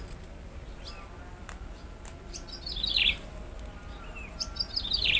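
A bird singing a short phrase of quick notes that fall in pitch, twice, about two and a half and four and a half seconds in, over a faint low background rumble.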